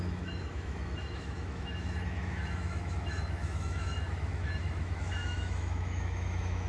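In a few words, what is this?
train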